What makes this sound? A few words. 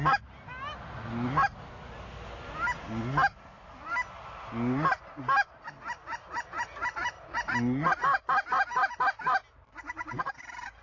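goose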